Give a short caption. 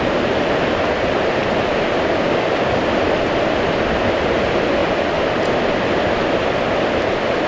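River rapids rushing steadily, a loud, even sound of running water.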